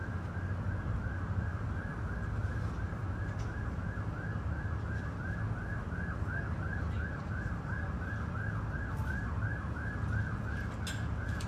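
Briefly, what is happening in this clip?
Emergency-vehicle siren heard from a distance.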